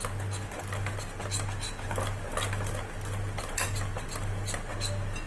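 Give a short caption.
Wire whisk beating gram-flour batter in a glass bowl: quick, continuous clicking and ticking of the wires against the glass.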